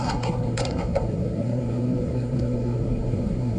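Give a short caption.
A loud, steady low mechanical drone of kitchen equipment runs throughout. Over it come a handful of short metallic clinks as steel tongs knock against a stainless skillet while meat and cheese sauce are scooped into a roll.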